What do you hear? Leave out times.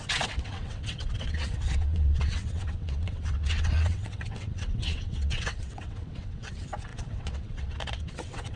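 Pages of a glossy album photobook being turned and handled.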